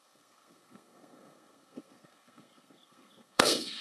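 A single 6.5 Creedmoor rifle shot cracks out near the end after a quiet stretch, its report trailing off in an echo.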